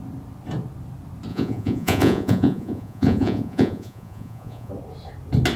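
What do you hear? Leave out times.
Screwdriver tightening screws on a plastic thermostat base.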